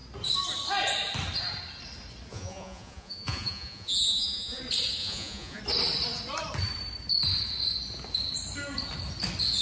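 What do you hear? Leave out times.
Basketball game on a hardwood gym court: the ball bouncing as it is dribbled and passed, short high sneaker squeaks, and players' indistinct shouts, echoing in a large hall.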